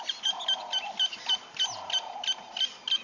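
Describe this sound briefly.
Birds calling.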